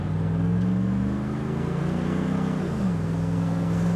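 Old Chevrolet pickup's engine heard from inside the cab, accelerating with its pitch rising steadily, then dropping sharply about three seconds in at a gear change and settling to a steady pull.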